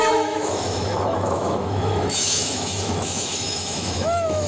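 A diesel locomotive sounds a short horn blast, then it and its passenger coaches roll past close by with a steady low engine hum and continuous rumbling wheel noise on the rails.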